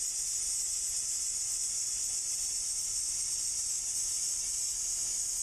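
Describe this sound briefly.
VEX tank-tread robot driving itself over concrete: its motors and plastic treads give a steady, high-pitched whirring hiss over a low rumble.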